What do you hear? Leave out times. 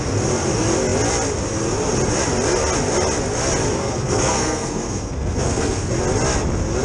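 Dirt Super Late Model race car's V8 engine running, heard through the in-car camera, its note wavering up and down as it idles and rolls at low speed.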